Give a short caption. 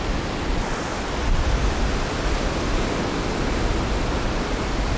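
Surf washing up onto a sandy beach: a steady rushing noise with a low rumble underneath.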